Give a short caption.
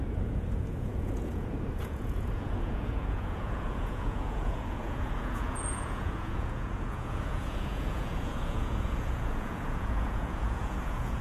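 Road traffic on a city street: a steady rumble of cars running past.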